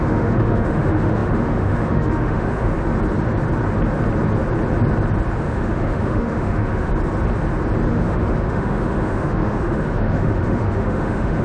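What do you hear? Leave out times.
Steady road and engine noise of a car driving at speed, heard from inside the cabin: an even, low rumble of tyres and engine.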